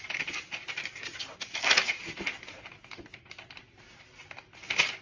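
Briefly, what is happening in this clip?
Paper rustling and crinkling as a printed instruction sheet is picked up and handled, with scattered light clicks and taps.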